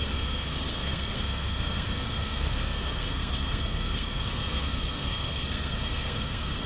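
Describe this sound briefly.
Airbus AS350 (H125) single-engine helicopter in cruise flight, heard from inside the cabin: a steady, high turbine whine over the low rumble of the main rotor, unchanging throughout.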